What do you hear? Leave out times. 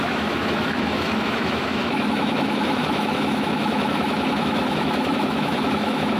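Engine-driven concrete mixer machine running steadily, its drum turning.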